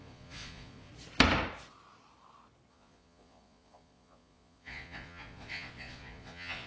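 A wooden kitchen cabinet door shut with one sharp bang about a second in. Near the end a spoon stirs frosting in a bowl with a run of small scrapes and clinks.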